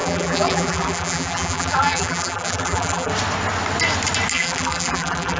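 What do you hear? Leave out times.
A Welsh cross pony's hooves cantering on grass. The hoof beats come in several short runs of quick thuds.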